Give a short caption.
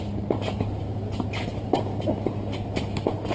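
Tennis rally on a hard court.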